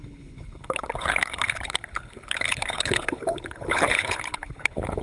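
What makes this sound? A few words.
bubbles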